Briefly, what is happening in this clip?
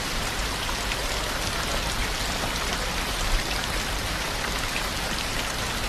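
Steady rain: an even hiss dotted with many small drop ticks, swelling slightly in places.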